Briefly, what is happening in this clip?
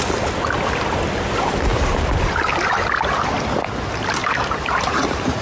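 Creek water running steadily.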